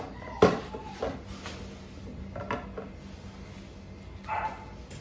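Kitchen things being handled and set down on a wooden table: two sharp knocks in the first second, then lighter taps, and a short pitched cry about four and a half seconds in.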